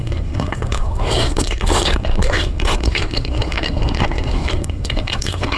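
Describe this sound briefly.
Close-miked chewing of cheesy spaghetti bolognese: many small wet clicks and mouth sounds, with a metal fork twirling pasta against the plate. It comes in busier stretches several times.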